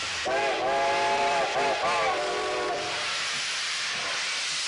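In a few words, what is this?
steam locomotive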